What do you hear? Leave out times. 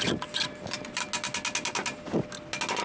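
A hand ratchet wrench clicking rapidly in three long bursts, with shorter runs between them.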